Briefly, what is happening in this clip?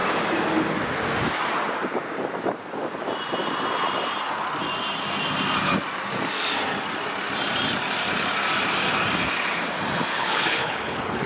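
Road traffic noise: vehicle engines running steadily.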